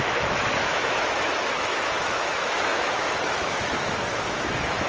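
Steady wash of ocean surf close by, with wind on the microphone.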